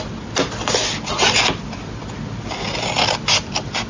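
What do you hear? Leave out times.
Scissors snipping through cardstock, in several short runs of snips with pauses between them.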